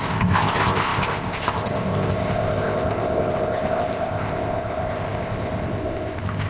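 Backhoe loader's diesel engine running under load as it digs rubble, with a steady two-note whine that sags in pitch near the end and occasional knocks. The sound fades out in the last second.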